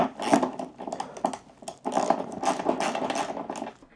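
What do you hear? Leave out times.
Bolt being tightened with a socket ratchet and a spanner: metal tools clinking and scraping against the bolt.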